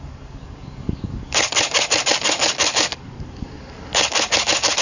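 Airsoft rifle firing two rapid strings of shots, about eight a second: a longer string of about a dozen shots, then after a short pause a shorter one of about eight.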